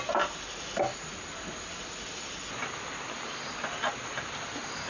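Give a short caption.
Scattered clicks, taps and small rattles of wires, bolts and plastic parts being handled and fitted on a generator's terminal box.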